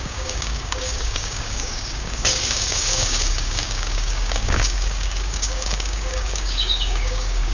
Soundscapes > Nature
Neige Villy voisinage
A snowy morning, some snow falling from branch trees, the neighbours' dog is barking from their house, birds singing (doves, crows...), a little water stream in the background. A couple of trucks passing. Une matinée de neige, des paquets de neige chutent des arbres, un chien aboie depuis une maison voisine, des oiseaux chantent, un ruisseau coule, des véhicules passent. (recorded at high gain, EM272 AB stereo, march 2025, Bourgogne, France)